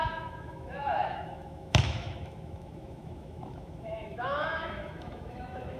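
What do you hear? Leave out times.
Mostly a person talking.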